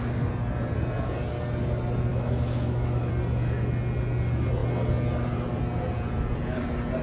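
Large indoor hall ambience: a steady low hum with faint distant voices of people milling around.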